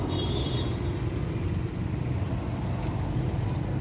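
Heavy rain falling: a loud, steady wash of noise.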